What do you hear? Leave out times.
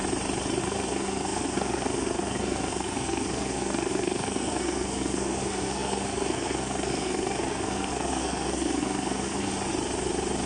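Helicopter standing on the ground with its engines running and main rotor turning: a steady drone with a constant low hum that does not change.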